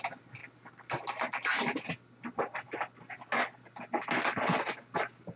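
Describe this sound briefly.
Trading cards and a foil card pack being handled: irregular bursts of crisp rustling, crinkling and clicking of card stock and foil wrapper.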